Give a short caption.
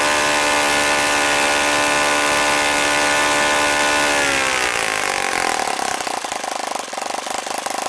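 OS FS-40 four-stroke glow engine driving an APC 11x6 propeller on its first run after a rebuild.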